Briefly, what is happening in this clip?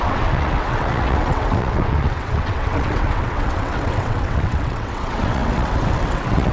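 Steady road traffic noise from cars passing on a busy main road, over a constant low rumble.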